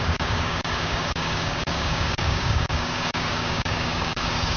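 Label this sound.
tractor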